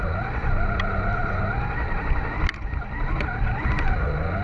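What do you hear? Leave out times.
Electric motor and gear drivetrain of an Axial Wraith RC crawler whining, the pitch rising and falling with the throttle. The truck's body knocks and rumbles as it bounces over rough, stony ground, heard close up from a camera mounted on the truck.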